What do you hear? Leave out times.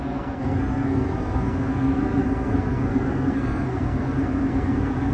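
Steady machinery drone aboard a car ferry: a low hum with a few held tones under a noisy wash.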